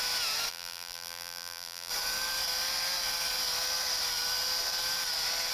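Battery-powered electric pepper mill grinding black pepper: a steady, high motor whine with grinding hiss. It dips slightly in pitch under half a second in and cuts off sharply at the end.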